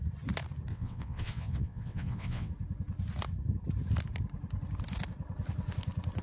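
Footsteps crunching through dry grass and brush, with brittle stems scraping and crackling against legs and the phone, many irregular sharp cracks. A low steady rumble runs underneath.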